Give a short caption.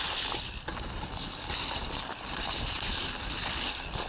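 Mountain bike ridden over dirt singletrack, heard from a handlebar-mounted camera: tyres rolling on mud and roots, the bike rattling with frequent sharp knocks, and wind rushing over the microphone.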